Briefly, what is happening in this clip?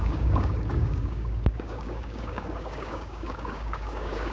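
Water splashing and sloshing as bathers wade and move about in a pool.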